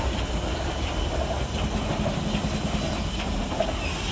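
Ohio steam locomotive crane moving slowly along the track under its own power: a steady low rumble with light metallic clanks from its running gear on the rails.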